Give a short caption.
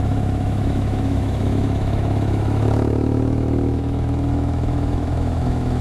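BMW R1200GS boxer-twin engine under way, heard from the rider's seat.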